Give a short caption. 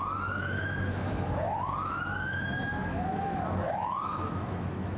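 A siren sounding in three rising-and-falling wails, each climbing quickly and sliding back down more slowly, the last one shorter. Under it is the low rumble of cars moving past.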